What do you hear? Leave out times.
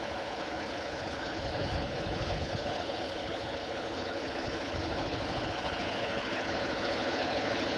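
Conrail diesel-electric freight locomotives working under throttle as the train pulls away, a steady engine drone with a constant hum in it.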